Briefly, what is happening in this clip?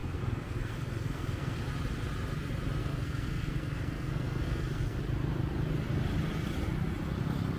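Street traffic noise: motorbike and car engines running steadily.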